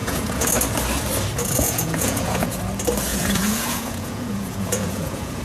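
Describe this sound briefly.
Leather lace being threaded and drawn through the lacing holes of a leather baseball glove, with rustling and scraping as the glove is handled.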